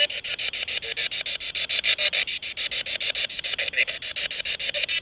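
Spirit box sweeping through radio stations: a steady, choppy stutter of static at about ten pulses a second.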